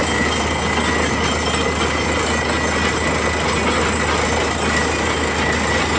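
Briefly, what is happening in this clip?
Truck-mounted borewell drilling rig running steadily as it drills: a constant heavy machine drone with a thin steady whine above it, as muddy water and cuttings are blown out of the hole around the drill pipe.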